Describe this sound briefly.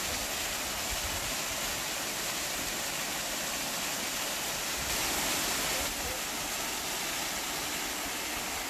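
Waterfall plunging over rock into a deep pool.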